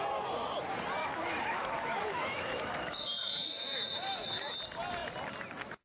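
Crowd voices shouting and cheering at a football game. A little past halfway, a referee's whistle sounds one steady high blast for about a second and a half, blowing the play dead.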